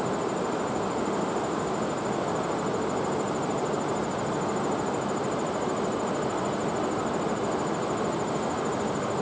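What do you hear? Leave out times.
Steady running noise of a train standing at a station platform, with a thin high whine held above it throughout.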